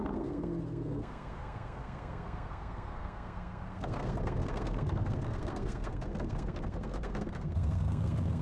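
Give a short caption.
A car engine revving up and easing off as a Dodge Charger pulls away.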